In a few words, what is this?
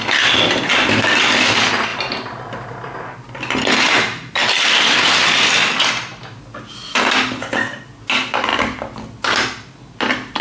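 building blocks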